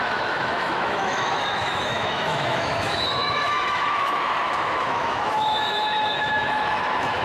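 Echoing gymnasium din during a volleyball match: a steady mix of voices from players and spectators, volleyballs bouncing and being struck, and scattered squeaks of sneakers on the hardwood floor.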